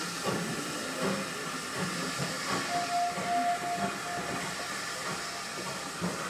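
Steam locomotive pulling a train away: exhaust beats over a continuous hiss of escaping steam from its cylinder drain cocks. A thin, steady high tone sounds for about a second, roughly three seconds in, and starts again near the end.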